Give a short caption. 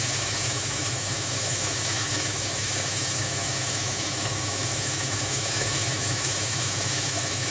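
Meat frying in hot oil with garlic and onion in a wok, sizzling steadily as a wooden spoon stirs and scrapes it around the pan. A steady low hum from the kitchen exhaust fan runs underneath.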